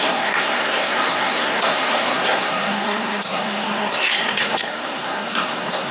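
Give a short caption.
Woodshop sounds: woodworking machinery runs with a steady whine whose pitch shifts several times, while rough wooden pallet boards are knocked and scraped as they are handled.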